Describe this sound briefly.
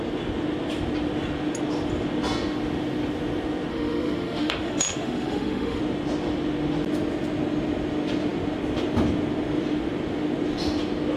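Steady air-conditioning hum with a constant low tone, and a handful of scattered light clinks of metal tweezers against the plate as garnish is set on the tartare.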